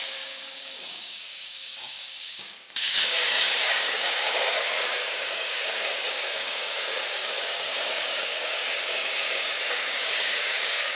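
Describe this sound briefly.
CNC plasma cutting torch cutting metal plate: the arc and its air jet make a loud, steady hiss that starts abruptly.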